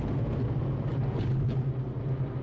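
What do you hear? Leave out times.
VW Golf Mk5's remapped 2.0 TDI Pumpe-Düse diesel engine under hard track driving. Its note rises and falls as the revs change.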